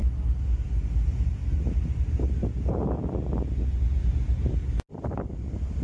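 Wind buffeting the microphone on a ship's open deck: a heavy, gusty rumble that swells and eases unevenly. The sound drops out for a moment about four and a half seconds in, then the wind rumble resumes.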